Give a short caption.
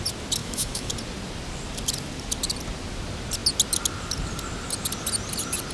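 Mice giving many quick, faint, high-pitched squeaks and ticks, scattered irregularly over a faint outdoor background hiss.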